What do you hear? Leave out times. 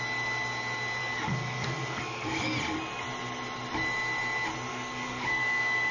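Creality Ender 3 3D printer laying down a first-layer test square. Its stepper motors whine in short, evenly repeated tones as the nozzle moves back and forth, over a steady hum.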